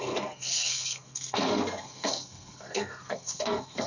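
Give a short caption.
Steel spoon scraping and clattering against a cast-iron tawa as oil is spread over a paratha and it is pressed down, in irregular strokes of varying loudness.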